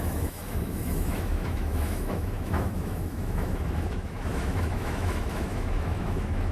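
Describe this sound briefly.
Passenger train hauled by a steam locomotive, heard from aboard as it rolls along the track: a steady, loud low rumble with irregular clicks and rattles from the wheels and coaches.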